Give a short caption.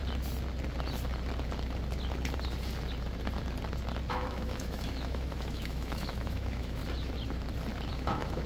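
Water splashing and dripping, with many small sharp ticks, over a steady background hiss and low rumble.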